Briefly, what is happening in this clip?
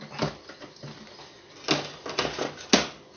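Scattered clicks, knocks and light clatter of a stereo's metal-framed power supply board being handled and set back into its sheet-metal chassis.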